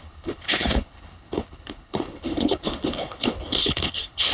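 A deck of paper reading cards being handled and flipped through: a string of short rustles and flicks of card sliding against card, with a longer, louder rustle near the end.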